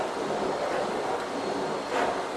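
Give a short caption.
Vacuum cleaner running at maximum power in a test on hard floor and carpet, a steady suction noise with a faint high whine.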